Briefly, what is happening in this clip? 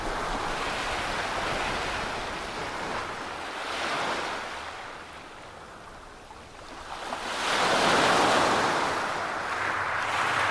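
Surf breaking and washing on a shingle beach, a steady hiss that swells and fades with each wave: three swells.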